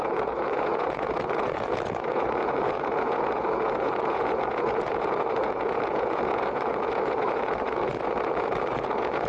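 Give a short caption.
Steady rushing noise of wind and rolling tyres, as heard from a camera riding on a racing bicycle, with no changes or distinct events.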